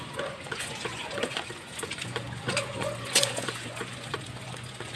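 Water poured from a plastic bottle into a hanging plastic-bottle planter, trickling in, with many small irregular clicks.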